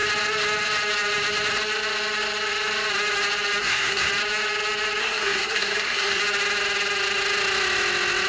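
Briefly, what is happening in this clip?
ZMR250 FPV racing quadcopter's brushless motors and propellers whining in flight, heard close up from the onboard camera. The pitch rises and falls continuously as the throttle changes.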